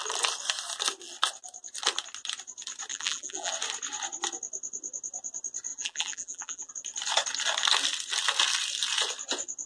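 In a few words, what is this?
plastic wrapper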